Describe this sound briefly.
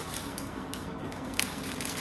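Packaging crinkling and rustling in irregular small crackles as a courier mailer is opened and a shirt in a clear plastic bag is pulled out and handled.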